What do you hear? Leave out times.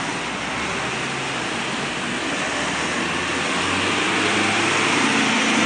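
Street traffic on a rain-wet road.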